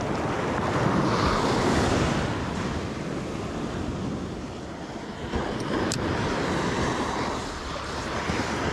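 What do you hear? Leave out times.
Small surf breaking and washing up the beach, with wind buffeting the microphone.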